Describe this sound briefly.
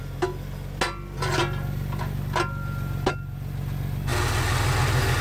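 A vehicle engine idling steadily.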